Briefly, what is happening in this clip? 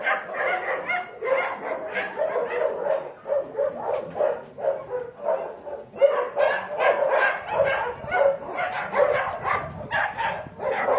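A pack of dogs barking and yipping, many barks overlapping in a near-continuous din with only brief lulls.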